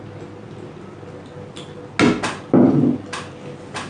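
Sounds of eating rice and dal by hand: a few short, sharp smacks and clicks, the loudest cluster about two to three seconds in, with a last click near the end.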